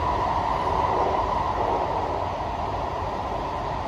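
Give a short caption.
SMRT C151A electric train (Kawasaki/CSR Sifang, Fuji Electric IGBT-VVVF drive) running along the line, heard on board as a steady rumble and rail noise.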